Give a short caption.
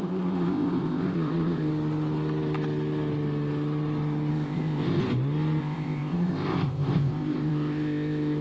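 1999 Polaris trail snowmobile's two-stroke engine running steadily under way.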